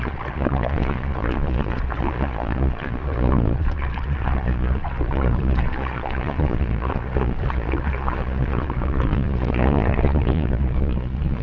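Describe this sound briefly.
Wind buffeting the microphone over water splashing against an Intex Challenger K1 inflatable kayak heading into the wind.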